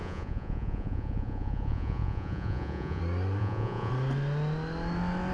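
Kawasaki Z900's inline-four engine running at a steady pitch, then revving up with a smoothly rising pitch over the second half as the motorcycle accelerates.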